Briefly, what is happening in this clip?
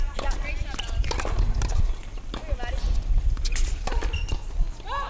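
Wind rumbling on the microphone.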